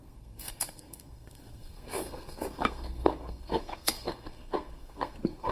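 A person chewing a mouthful of spicy hot pot close to the microphone: irregular wet mouth clicks, several a second.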